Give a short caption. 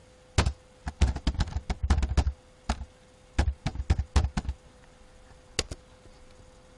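Computer keyboard typing in quick bursts of keystrokes separated by short pauses, over a faint steady hum.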